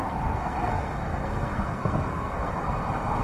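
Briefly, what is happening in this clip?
Landing net knocking against the boat as a netted crappie is swung aboard.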